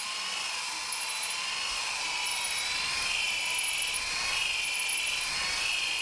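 An electric drill spins a stone cylinder hone in a cast-iron bore of a Farmall Super M engine block, honing the bore out to fit a new cylinder sleeve. It is a steady power-tool whine with the rasp of the stones on the bore, wavering slightly in pitch, with a brief drop-out near the end.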